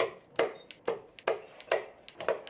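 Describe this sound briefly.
Manual staple gun firing staples through upholstery fabric into a chair seat pad.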